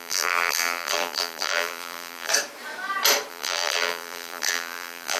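Pliers' jaws clicking against a metal nut as it is turned tight on a threaded rod: a string of sharp, irregular metal clicks, about two a second, as the jaws grip and re-grip.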